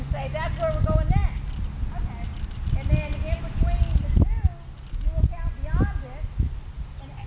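A horse's hooves thudding dully on sand arena footing as it lands a small jump and trots on, with a person talking over it.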